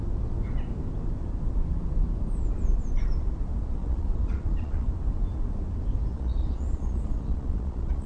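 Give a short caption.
Wild birds calling and chirping.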